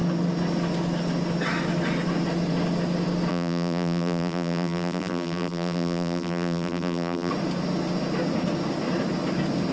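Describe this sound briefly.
Aircraft engines running steadily while taxiing, heard from inside the passenger cabin: a constant low hum with a thin, high, steady whine above it.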